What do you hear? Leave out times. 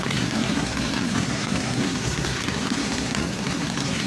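Steady rain falling, with the patter and scattered ticks of drops landing close by, over a steady low hum.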